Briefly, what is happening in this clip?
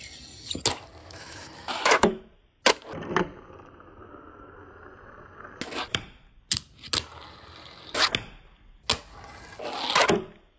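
Fingerboard tricks: sharp clacks as the small deck pops off its tail and lands, with its tiny wheels rolling and scraping in between. The clacks come in an irregular string.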